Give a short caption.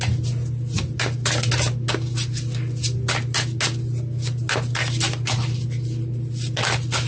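A tarot deck being shuffled by hand.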